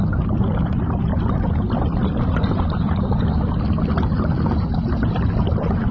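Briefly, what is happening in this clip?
Steady underwater rumble and wash, deep and even, with no distinct calls or beats.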